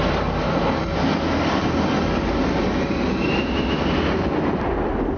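Jet engines of a low-flying Airbus A320 airliner, a loud steady rumble with a whine that rises for about a second and a half in the middle as the engines spool up.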